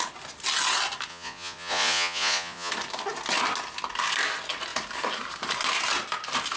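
An SD card's cardboard retail box being opened and its inner card-and-plastic insert slid out by hand: irregular rustling, scraping and sharp clicks of cardboard and plastic.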